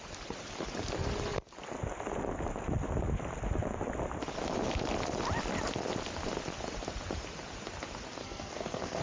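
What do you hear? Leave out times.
Downpour of rain striking the river's surface: a dense steady hiss made of countless small drop splashes.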